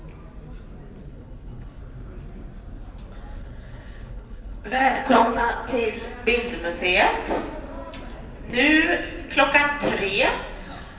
Bildmuseet (Art gallery, PA announcement)
19 February 2011, ~14:00